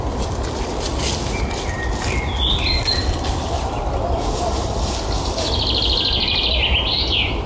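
Short scraping strokes of a knife shaving a small wooden stick, with small birds calling; a fast trill of chirps comes about six seconds in.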